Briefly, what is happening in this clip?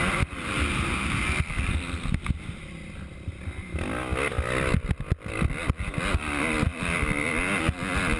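Motocross bike engine revving up and down through the gears, heard from a helmet camera with rushing noise on the microphone.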